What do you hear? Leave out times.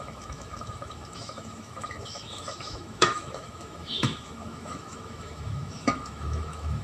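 A ladle clinking against a rice-cooker pot and a serving bowl as curry is scooped out.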